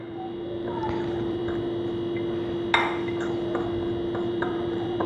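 A metal spoon stirring flour and spice on a ceramic plate, clinking against the plate at the start and again about three seconds in, with a few light ticks. A steady electrical hum runs underneath.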